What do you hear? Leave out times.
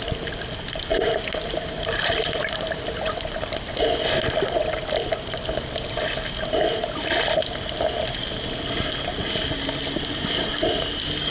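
Muffled underwater sound picked up by a camera below the surface: gurgling water with scattered dull knocks and thumps.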